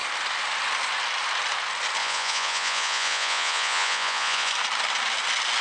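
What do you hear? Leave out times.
Lionel O gauge model freight train running on its track: a steady whirring rattle of metal wheels on the rails and the locomotive's motor, growing somewhat louder as the train comes closer.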